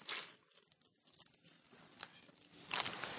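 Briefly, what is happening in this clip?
Rustling and crinkling handling noise from a phone's microphone as the phone is moved about and rubbed, coming in irregular bursts with short quiet gaps.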